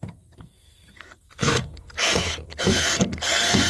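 Cordless power drill driving a mounting screw into the coop wall, run in four or five short loud spurts starting about one and a half seconds in.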